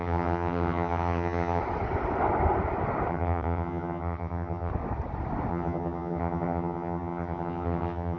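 Jet engines of a formation of low-flying jets passing by, a continuous rushing noise that is loudest about one and a half to two and a half seconds in, with wind buffeting the microphone.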